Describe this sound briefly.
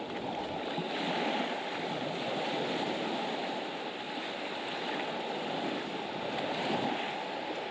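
Small waves breaking and washing up a pebble shore.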